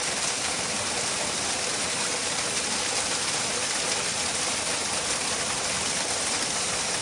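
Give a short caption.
Steady rush of a small mountain stream spilling over granite rocks into a pool, an even hiss of falling water.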